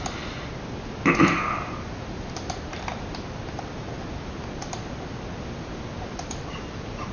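Computer mouse clicking: about six single clicks a second or two apart over a steady low hiss, with one brief muffled sound about a second in.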